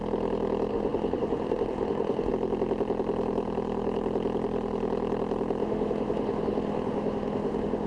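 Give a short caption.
Exhaust of a 1993 Toyota MR2 Turbo's 2.0-litre turbocharged four-cylinder, through a dual-tip exhaust.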